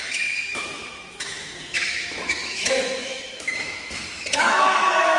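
Badminton rally: sharp racket strikes on a shuttlecock about every half second to second, with short squeaks of shoes on the court. About four and a half seconds in, spectators break into cheering and clapping as a point is won.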